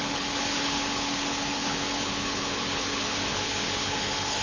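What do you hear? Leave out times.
Self-service car wash spray gun blasting a steady high-pressure jet of water, a continuous loud hiss, over the steady hum of the machine's pump.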